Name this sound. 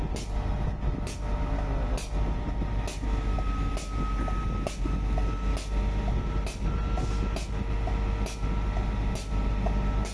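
grease pump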